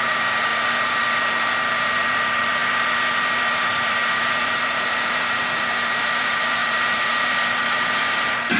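Electric heat gun running steadily, blowing hot air onto a circuit board to melt the solder and free the components, a steady rush of air with a constant whine from its fan. Near the end there is a sudden, brief loud clatter.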